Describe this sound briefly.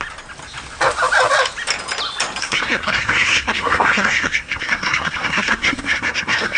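A flock of farm ducks and other waterfowl calling in a dense, overlapping run of quacks and honks.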